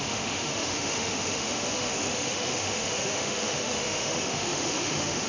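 Chicken manure organic fertilizer pellet production line running: a loud, steady machinery noise with a few faint steady hums, and no change throughout.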